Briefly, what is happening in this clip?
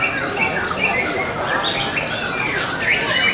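White-rumped shamas singing at the same time: a dense, unbroken tangle of quick whistles, chirps and rising and falling notes.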